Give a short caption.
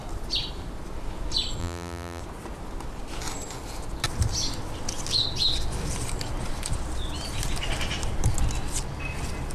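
Handling noises from wiring a ficus bonsai: leaves and branches rustling, with small clicks and clinks from the wire as it is wrapped.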